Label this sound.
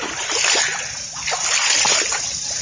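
wading footsteps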